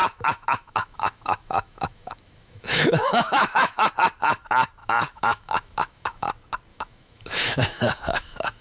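Repeated fits of laughter, each opening with a loud burst and trailing off into a quick train of short 'ha' pulses that slow and fade. One fit is already running at the start, a second begins about three seconds in, and a third comes about a second and a half before the end.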